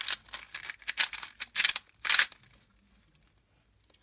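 A plastic 3x3 speed cube being turned fast by hand: rapid clattering clicks of its layers snapping round, which stop about two and a half seconds in.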